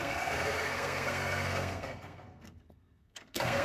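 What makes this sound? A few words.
car engine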